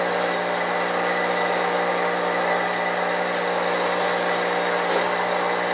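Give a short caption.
Steady hum of a small motor, unchanging in pitch.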